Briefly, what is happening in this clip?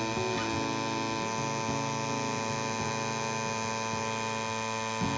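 Battery-powered portable air compressor (tire inflator) running steadily as it pumps up a car tire, a constant hum with many fixed tones. The tire pressure is nearing the inflator's 36 psi preset.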